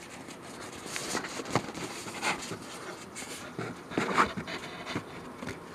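Handling noise from a hand adjusting the recording device close to its microphone: scattered scratching, rubbing and light taps, busiest from about one to four seconds in.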